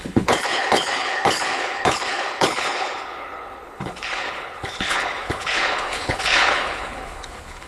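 A fast string of five handgun shots about half a second apart, each followed by the ring of a struck steel target plate.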